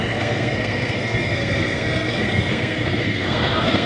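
Steady room tone of a large warehouse store: a continuous hum and hiss with no distinct single event.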